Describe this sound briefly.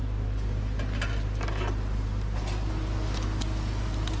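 A steady low machine hum runs without change.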